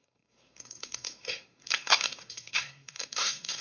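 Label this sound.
packing tape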